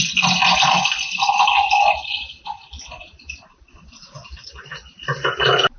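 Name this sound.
sparkling water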